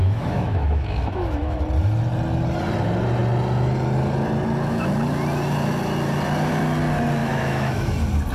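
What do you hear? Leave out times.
Supercharged 6.2-litre V8 of a Cadillac CTS-V coupe held at high revs during a burnout, the rear tyres spinning and squealing.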